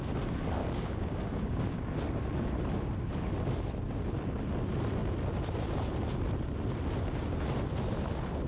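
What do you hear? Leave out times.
Steady road and wind noise from a car driving along: a constant low rumble with hiss, with wind buffeting the microphone.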